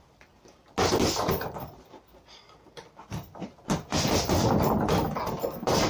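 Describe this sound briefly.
Boxing gloves punching a hanging heavy bag.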